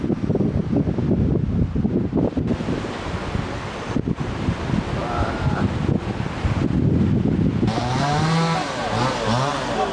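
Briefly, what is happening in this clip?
Gusty wind buffeting the microphone with rustling.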